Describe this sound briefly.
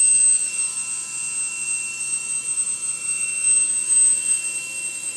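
HH-60G Pave Hawk helicopter's turbine whine during start-up.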